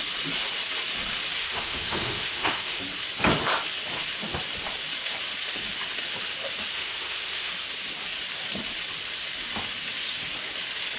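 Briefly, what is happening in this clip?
Beef burger patty sizzling steadily on a hot flat griddle pan.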